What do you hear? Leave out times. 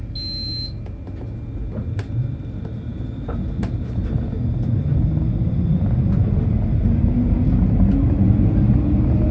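Tram in service: a steady low rumble.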